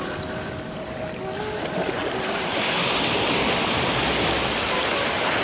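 Small waves breaking and washing up a sandy beach, a steady surf hiss that swells about halfway through as a wave runs up the shore, with some wind on the microphone.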